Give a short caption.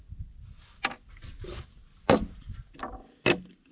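Camping coffee gear being set down and moved about on a wooden picnic table: a string of irregular knocks and clacks.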